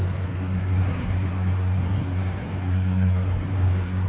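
A boat's engine running with a steady low hum, over the rush of wind and sea water around the hull.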